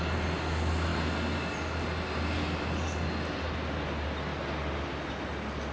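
Matterhorn Gotthard Railway narrow-gauge electric train moving slowly through the station: a steady rumble of wheels and running gear with a low hum underneath.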